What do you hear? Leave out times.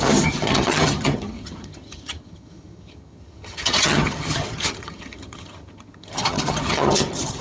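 Three bursts of scraping and rattling as loose sheet-metal aircraft panels and debris are handled, with a few sharp knocks.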